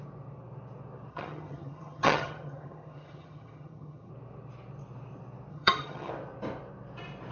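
A few sharp knocks and clunks of things being handled on a table, the loudest about two seconds in and another near six seconds, over a low steady hum.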